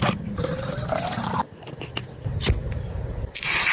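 Water jetting out of a hole punched in a plastic water bottle with a screwdriver, a loud hiss near the end, after a sharp click and quieter handling of the bottle.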